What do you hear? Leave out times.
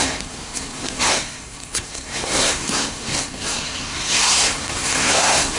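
Close handling noise at an ice-fishing hole: irregular rustling, scraping and crunching of snow, gloves and clothing while a small winter rod and reel are worked by hand.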